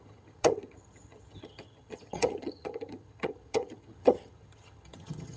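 Irregular small metal clicks and taps of side-cutting pliers working a split pin out of the spring-rod ball-joint retainer on a Citroën DS front suspension arm, with one sharper click about three quarters of the way through.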